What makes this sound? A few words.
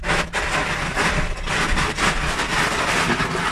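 lego bricks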